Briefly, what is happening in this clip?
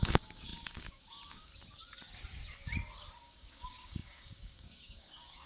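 Birds chirping and calling outdoors.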